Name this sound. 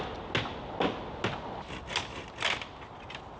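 hand saw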